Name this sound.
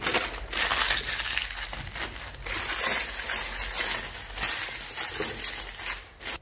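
crinkling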